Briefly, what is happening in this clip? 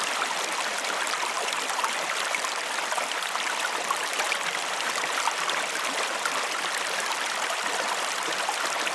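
Gentle creek water flowing steadily, an even, unbroken rush.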